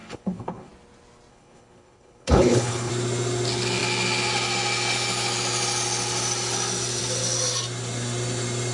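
Bandsaw running, starting abruptly about two and a half seconds in and stopping abruptly near the end, with a steady hum under a hissy whir. Before it, a few light knocks of wood being handled.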